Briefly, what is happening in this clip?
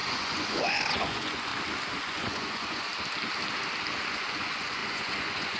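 Steady rushing of a creek in flood, its water running high and fast, with rain falling.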